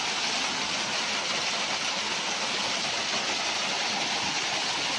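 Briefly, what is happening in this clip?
Small waterfall pouring over rock into a shallow pool: a steady rush of falling and splashing water.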